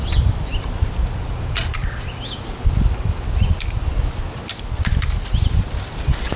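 Hand pruners snipping through thin woody shrub stems: several sharp separate snips, a couple of them in quick pairs, during a rejuvenation trim.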